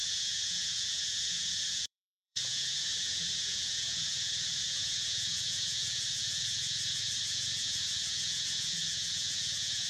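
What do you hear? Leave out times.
Steady, loud, high-pitched insect chorus drone, typical of cicadas, with a low hum beneath.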